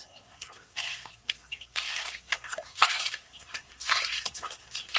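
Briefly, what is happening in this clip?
Water splashing and dripping as vegetables are washed by hand in a metal bowl dipped in a shallow stream.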